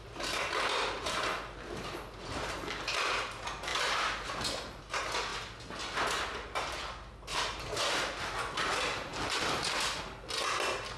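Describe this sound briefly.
Irregular metallic scraping and clinking from steel armour pieces being worked by hand.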